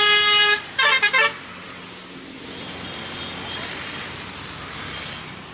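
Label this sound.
truck horn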